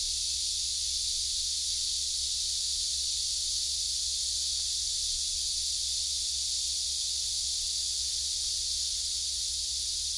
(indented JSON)
{
  "title": "五結鄉季新村, Yilan County - In the woods",
  "date": "2014-07-29 10:40:00",
  "description": "In the woods, Hot weather, Cicadas, Birdsong",
  "latitude": "24.67",
  "longitude": "121.84",
  "altitude": "12",
  "timezone": "Asia/Taipei"
}